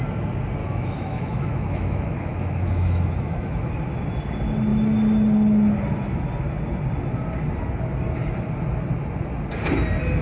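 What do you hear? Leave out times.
JR West 225 series electric train standing at a station, its equipment giving a steady low hum.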